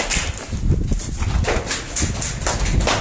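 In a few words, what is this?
airsoft gun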